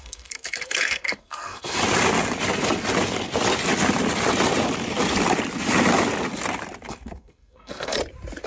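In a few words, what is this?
pebbles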